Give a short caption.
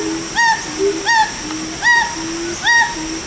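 Animal calls from the forest canopy.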